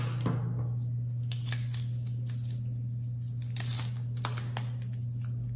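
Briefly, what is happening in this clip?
Plastic POSCA paint marker caps clicking on and off and markers being handled and set down on a wooden desk: scattered short clicks and taps.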